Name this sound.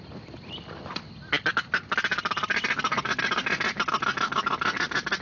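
duck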